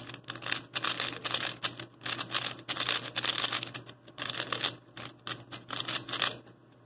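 Rapid plastic clicking and clacking of a stickerless 3x3 puzzle cube being turned fast in a solve. The cube is new and dry out of the box. The turning stops near the end.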